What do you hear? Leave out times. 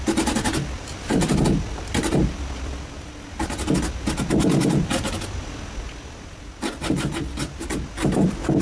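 Paintbrush scrubbing oil paint onto a painting panel: a series of short, quiet scratchy strokes at irregular intervals.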